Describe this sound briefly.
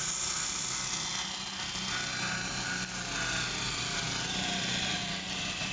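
Electric belt grinder running, its abrasive belt grinding a steel knife blade with a steady hiss.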